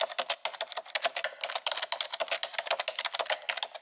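Computer keyboard being typed on quickly, a fast, steady stream of key clicks.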